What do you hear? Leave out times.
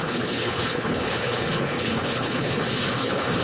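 Abrasive work on metal.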